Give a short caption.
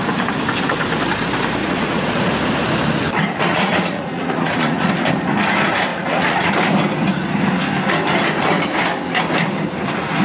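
Caterpillar 320D GC tracked excavator running on its diesel engine, with the steel tracks clanking and rattling as it travels.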